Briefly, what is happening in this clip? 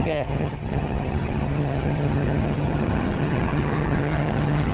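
Road traffic with vehicle engines running, mixed with wind and road rumble from a bicycle being ridden.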